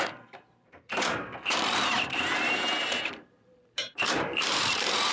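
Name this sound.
power tool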